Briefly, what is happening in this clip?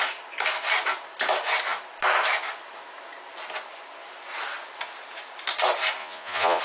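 Chef's knife chopping cabbage leaves on a plastic cutting board.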